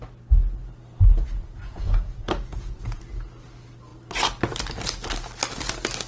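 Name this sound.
plastic wrap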